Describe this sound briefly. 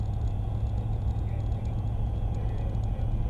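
Steady low road and engine rumble of a car driving, heard from inside the cabin.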